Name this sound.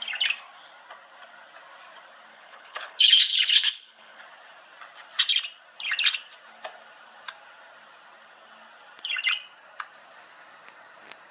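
bird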